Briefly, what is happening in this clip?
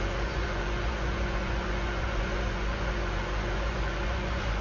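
An engine running steadily at an even speed, a deep continuous hum with no change in pitch.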